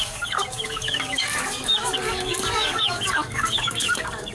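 Chickens clucking in a coop, with a steady run of short, high-pitched peeping calls several times a second and a few sharp clicks.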